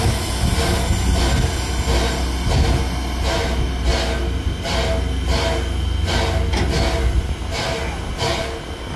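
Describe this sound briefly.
Strasburg Rail Road's 2-6-0 steam locomotive No. 89 hissing steam.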